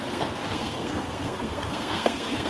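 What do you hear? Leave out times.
Sea waves washing and splashing against rocks, with wind on the microphone.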